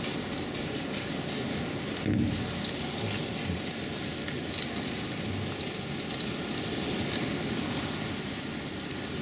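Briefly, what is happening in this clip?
Heavy rain pouring down steadily, a dense hiss of rain on a wooden deck and the yard.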